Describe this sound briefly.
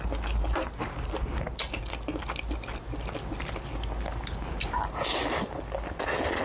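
Close-miked eating of glass noodles and rice: many small wet chewing clicks and smacks.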